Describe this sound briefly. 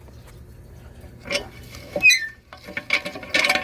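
Hand-cranked roller nutcracker hulling fresh pistachios.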